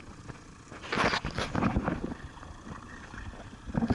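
A walleye in a landing net swung aboard a boat and set down on the deck: a loud short scuffling burst about a second in, a smaller one just after, and another near the end, over a steady background of boat and wind noise.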